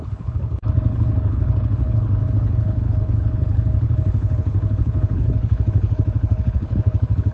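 ATV engine running as the quad rides along a dirt trail, a steady low rumble with a fast pulsing.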